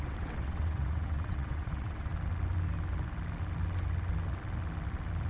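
Steady low mechanical hum, like a distant engine or machinery running without change.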